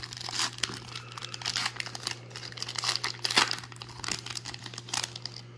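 Baseball card pack wrapper being torn open and crinkled by hand: a run of irregular crackles and rips, with a few sharper tears standing out.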